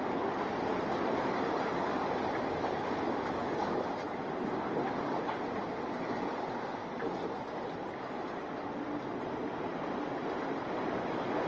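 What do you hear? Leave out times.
Boat engines running through rough inlet water, mixed with the rush of waves and wind: a steady, even noise with no clear breaks.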